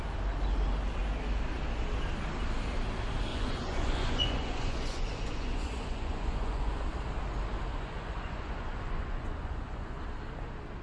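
Steady urban background noise with a deep rumble underneath and no clear single event.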